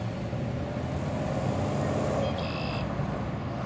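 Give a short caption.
Road traffic.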